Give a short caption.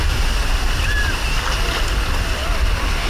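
Shallow ocean surf washing and foaming around the legs, with wind buffeting the microphone as a steady low rumble. Faint distant voices are heard.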